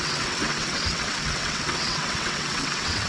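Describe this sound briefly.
Steady hiss of light rain falling, with a high, steady insect trill over it.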